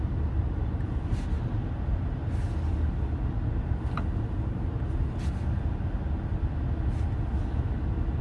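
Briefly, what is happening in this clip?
Steady low rumble inside the cabin of a 2018 Toyota Highlander idling, with light, irregular taps of a finger on a touchscreen scattered through it.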